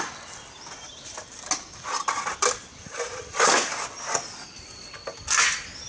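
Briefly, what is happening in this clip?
Machete striking and trimming a bamboo pole: irregular sharp knocks.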